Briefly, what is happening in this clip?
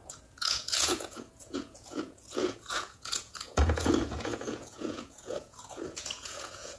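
Close-up eating sounds: irregular crunches and chewing as a person bites into fresh lettuce leaves wrapped around noodles.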